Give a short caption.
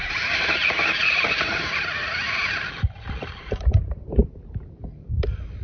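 Radio-controlled trucks' electric drive motors and gearboxes whining as they crawl through mud.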